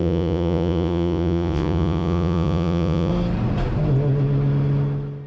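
Drift car engine running at a steady held pitch, changing pitch once about three and a half seconds in, then fading out near the end.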